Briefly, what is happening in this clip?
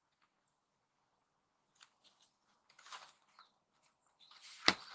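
Loose paper sheets and a card cover being handled.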